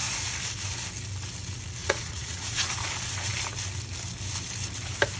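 Plastic brining bag crinkling as it is twisted and knotted shut over a turkey in brine, with two sharper crackles, about two seconds in and about five seconds in. A steady low hum underneath.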